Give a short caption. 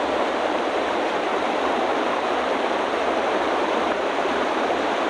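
Rushing river water, a steady, even rush with no breaks.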